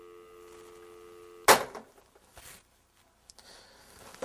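Telephone dial tone, a steady two-note hum from the handset on a line that has gone dead. About one and a half seconds in, the handset is banged down on its cradle with one sharp clack that cuts the tone off. Faint handling sounds and a small click follow near the end.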